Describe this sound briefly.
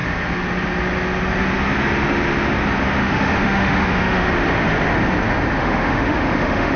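Car driving: steady road and tyre noise with engine hum.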